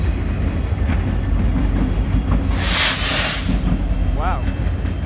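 Freight train rolling past at close range, its cars and rear locomotives giving a steady low rumble over the rails. A loud hiss about three seconds in lasts under a second and is the loudest sound.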